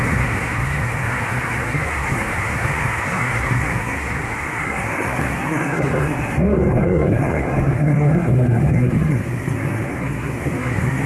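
Heavy rain pouring steadily, with a sudden loud thunderclap about six seconds in that rumbles on for two to three seconds.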